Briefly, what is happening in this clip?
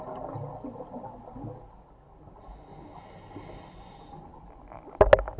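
Scuba diver breathing through a regulator underwater: slow breaths, each a high hiss on the inhale and a loud bubbling gurgle on the exhale.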